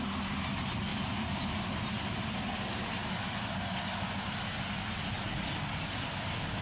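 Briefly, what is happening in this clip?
A dense, steady chatter of a huge flock of red-winged blackbirds calling as they fly in to roost. Under it runs a steady low engine rumble of motor traffic.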